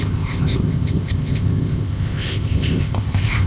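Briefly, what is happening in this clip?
A cat purring steadily right at the microphone, with scattered rustles and brushes as its face and fur rub against the phone.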